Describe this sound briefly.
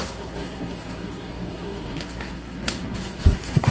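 Irregular knocks, thumps and rustles from a serval pouncing at a wand toy around a nylon pop-up play tunnel on a hard floor, with a faint steady hum underneath.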